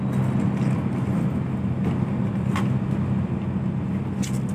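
Handheld electric heat gun running with a steady low hum while PVC pipe is heated to soften it for bending. A light tick sounds about two and a half seconds in.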